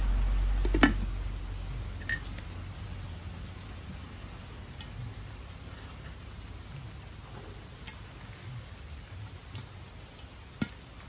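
A lid is set down on a wok with a sharp knock about half a second in. Then comes a steady hiss of rain and popcorn kernels heating in oil under the lid, with a few scattered sharp ticks.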